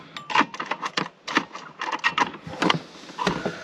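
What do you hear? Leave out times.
Handling noises from fitting a white plastic wall socket into a plywood cabinet: many small irregular clicks and knocks of plastic, wood and tools.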